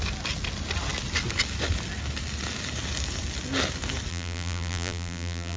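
Chicken pieces sizzling on a wire-mesh grill over an open wood fire, with scattered crackles and clicks.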